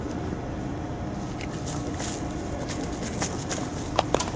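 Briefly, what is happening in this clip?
Soft rustling and scattered light ticks in dry grass as a cat paws and bites at a small toy.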